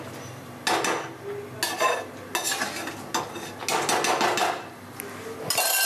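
A perforated metal spatula scraping and stirring wet grated-carrot halwa in a metal kadhai. It makes a run of scraping strokes about a second apart, and the loudest, ringing scrape comes near the end.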